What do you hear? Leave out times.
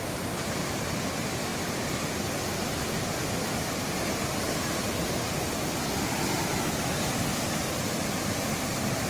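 Dhuandhar Falls on the Narmada river.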